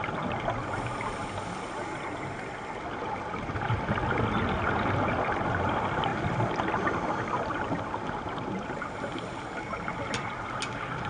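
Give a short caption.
Underwater scuba breathing.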